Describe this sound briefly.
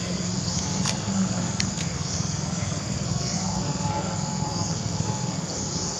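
Outdoor forest ambience.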